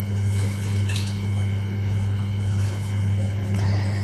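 A steady low electrical hum, with a couple of faint clicks about a second in and near the end.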